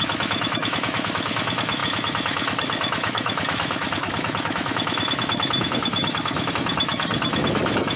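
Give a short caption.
Single-cylinder diesel engine of a two-wheel hand tractor running steadily, a loud, rapid, even chugging.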